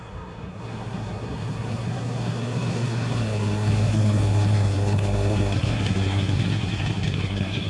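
AMC Javelin driving slowly past, its engine and exhaust a steady low rumble that grows louder as the car nears, peaks about halfway, then eases as it pulls away. A higher whine joins near the end.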